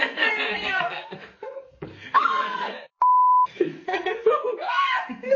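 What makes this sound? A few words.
censor bleep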